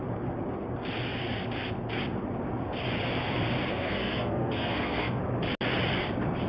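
Gravity-feed compressed-air spray gun hissing in several bursts of a second or so as the trigger is pulled, spraying a tinted finish coat, over a steady background noise with a low hum. The sound cuts out for an instant about five and a half seconds in.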